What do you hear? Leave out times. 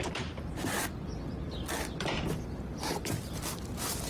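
Uneven footsteps of a man walking with one side of his body paralysed, a dozen or so irregularly spaced steps over a steady outdoor background hiss.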